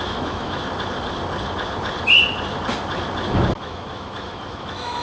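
Kominato Railway KiHa 200 diesel railcar standing at a station, its engine and running noise steady. A short high squeal comes about two seconds in, and a low thud follows about a second later, after which the noise is quieter.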